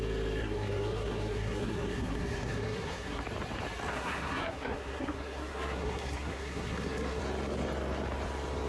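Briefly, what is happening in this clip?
Kubota RTV 900 utility vehicle's three-cylinder diesel engine running under load as it is driven over rough ground, heard from the driver's seat.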